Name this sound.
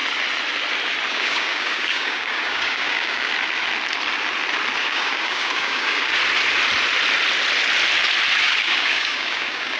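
flowing water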